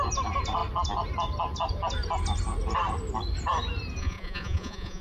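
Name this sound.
goose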